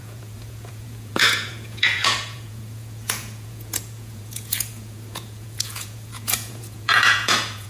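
Thick slime being pulled out of its shaped container, giving sharp sticky crackles and pops. There is a loud cluster about a second in, fainter clicks after it, and another loud cluster near the end, over a steady low hum.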